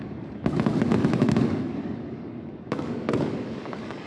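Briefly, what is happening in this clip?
An aerial fireworks display.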